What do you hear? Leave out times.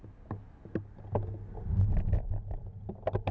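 Low wind and road rumble on a Cycliq bike-mounted camera during a bicycle ride, broken by frequent sharp clicks and knocks from the bike and mount over bumps in the road.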